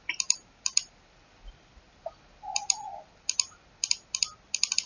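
Computer mouse button clicking, about a dozen sharp clicks, most of them in quick pairs: double-clicks opening folders in a file dialog.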